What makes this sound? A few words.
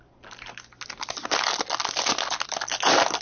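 card pack wrapper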